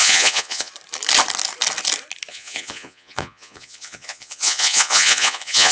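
Foil wrapper of a football trading card pack being torn open and handled, crinkling in irregular bursts with short pauses, with a dull knock about halfway through.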